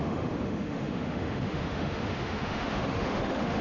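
Heavy storm sea: a steady, loud rush of breaking waves and wind.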